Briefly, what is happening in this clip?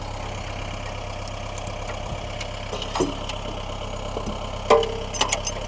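Compact tractor engine idling steadily while its front loader lifts a steel farm wagon running gear.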